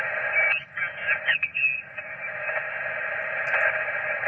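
Yaesu FT-857D shortwave transceiver's speaker hissing with 20-metre band noise on upper sideband as the dial is turned down the band. About a second in, the hiss dips and a brief, garbled, off-tune sideband voice warbles through before the noise returns.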